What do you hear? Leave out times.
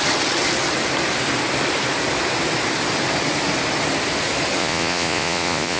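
Steady rushing water of a stream.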